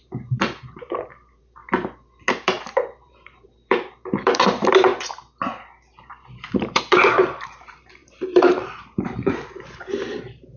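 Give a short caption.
Close-miked chewing and mouth sounds of a person eating.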